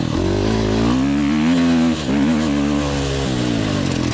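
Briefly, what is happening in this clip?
Enduro motorcycle engine being ridden hard, its pitch rising and falling again and again as the throttle is opened and closed.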